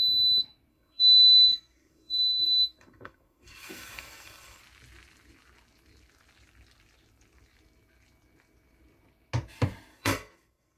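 Instant Pot electric pressure cooker sounding its end-of-cycle beeps, high and about once a second, stopping about three seconds in: the signal that the rice is cooked. A short hiss follows and fades away, and near the end there are three sharp knocks.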